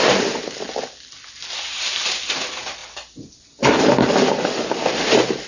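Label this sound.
packing peanuts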